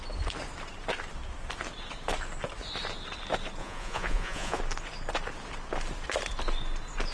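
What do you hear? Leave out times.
Footsteps crunching on a gravel path at a steady walking pace.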